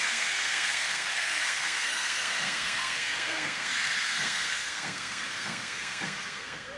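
Small saddle-tank steam locomotive's open cylinder drain cocks blowing off steam in a loud, steady hiss as it moves off. The hiss fades near the end.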